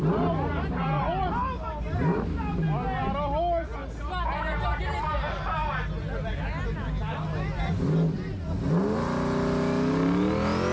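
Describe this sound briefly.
Crowd chatter and shouting.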